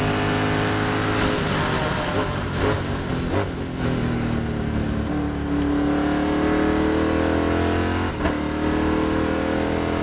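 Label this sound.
race car engine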